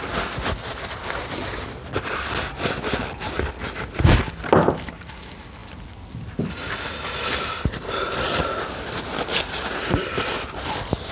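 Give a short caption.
Paper shop towel rubbing and wiping over small metal carburetor parts, with a few light knocks as parts are set down on a wooden bench.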